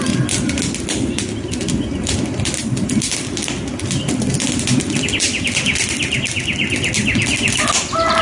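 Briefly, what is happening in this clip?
Wood campfire crackling and popping, with steady low burning noise under dense sharp snaps.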